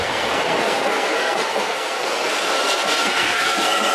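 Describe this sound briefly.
E001-series TRAIN SUITE Shiki-shima passing through a station.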